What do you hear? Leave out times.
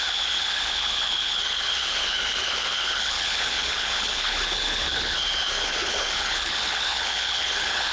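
Cordless drill/driver mixing ready-mixed drywall joint compound in a bucket.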